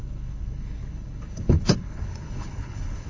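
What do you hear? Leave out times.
2021 Toyota Tacoma's engine idling, a steady low hum heard inside the cab.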